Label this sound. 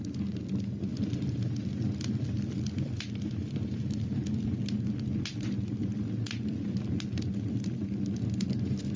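crackling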